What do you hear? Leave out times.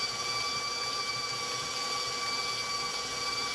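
Electric stand mixer running at speed with a loud, steady motor whine as its flat beater creams butter.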